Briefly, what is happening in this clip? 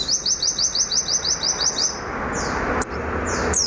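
Caged white-eye (pleci) singing in loud, fast trills.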